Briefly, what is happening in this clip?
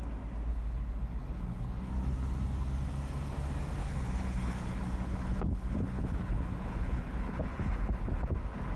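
A moving car's engine and road noise heard from inside the car: a steady low rumble.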